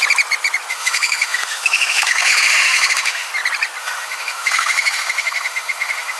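Mourning dove's wings whistling as it flushes: a rapid, high, twittering flutter that starts about half a second in, is loudest around two and a half seconds in, then trails off. The noise tells other doves it is time to escape.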